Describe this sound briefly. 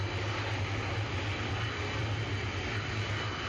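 Jet engines of several small jet aircraft running on the runway, a loud, steady noise with a low hum underneath.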